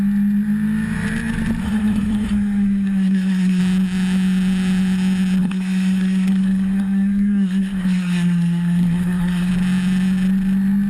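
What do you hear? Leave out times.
1988 Suzuki GSX-R750J inline-four engine, heard from onboard while the bike is ridden. Its pitch rises and falls in long, repeated swells as the rider accelerates and eases off through a series of bends.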